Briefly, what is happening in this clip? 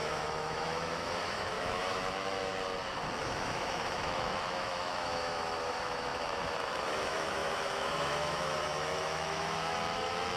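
Small racing engine running hard on track.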